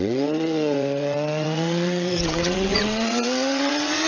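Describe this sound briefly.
Motorcycle engine accelerating.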